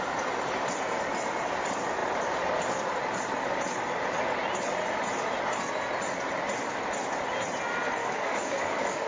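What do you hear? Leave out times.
Street-parade din.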